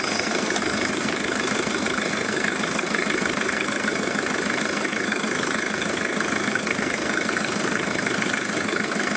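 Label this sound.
diesel engine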